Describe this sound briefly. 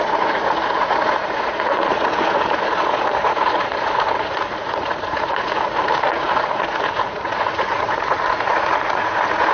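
A 2018 RadRover electric fat-tire bike riding over a gravel road: a steady crunch from the tires, with small ticks and rattles from the bike.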